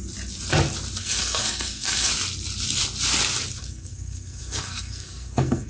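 Plastic bubble-wrap packaging crinkling as a camping lantern is handled. Two sharp knocks stand out, one about a second in and one near the end.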